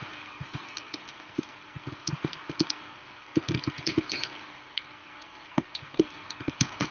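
Computer keyboard keys clicking as code is typed, in uneven runs of keystrokes with short pauses between, busiest in the second half.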